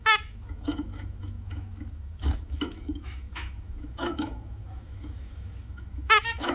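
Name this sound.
zebra finch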